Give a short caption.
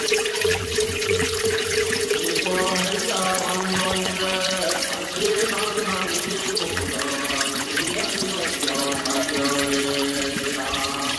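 Spring water trickling steadily from a rock crevice and splashing onto wet stone. Under it, Buddhist chanting is heard in the background, sliding and holding long notes.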